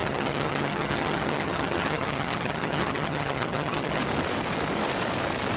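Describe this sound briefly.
Wind rushing over the microphone of a camera mounted on a moving motorcycle, a steady loud roar of air with the bike's road noise underneath.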